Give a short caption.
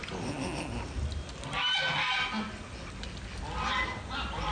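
Waterfowl honking.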